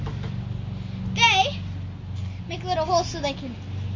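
Two short, high-pitched calls from children in the background, about one and a half seconds and three seconds in, over a steady low hum.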